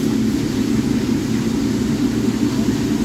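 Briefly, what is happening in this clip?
Boeing 777-9's GE9X jet engines running at low power, a loud, steady, deep drone.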